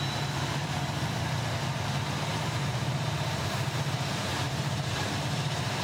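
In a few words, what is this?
diesel locomotive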